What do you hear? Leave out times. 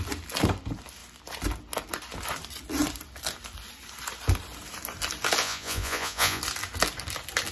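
Plastic bubble wrap crinkling and crackling as it is handled and pulled away from a wrapped glass, with irregular tearing sounds.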